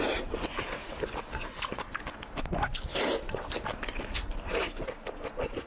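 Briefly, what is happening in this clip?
Close-miked eating of soft food in chili sauce: wet chewing with many quick lip and mouth smacks and clicks, and a few longer, louder smacks.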